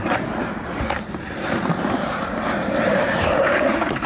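Skateboard wheels rolling and carving across a concrete bowl, the rolling growing louder about three seconds in, with a few short clacks from the board.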